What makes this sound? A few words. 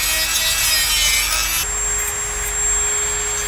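rotary tool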